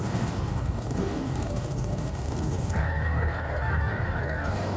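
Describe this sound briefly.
Drag-racing cars' engines running loudly at the starting line of a drag strip.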